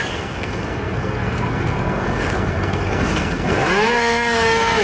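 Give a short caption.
Chainsaw running high in a tree, revved up and back down in repeated bursts as it cuts.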